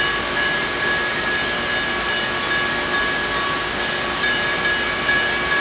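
Small diesel switcher locomotive rolling slowly with its bell clanging in a steady repeated rhythm over the low run of the engine.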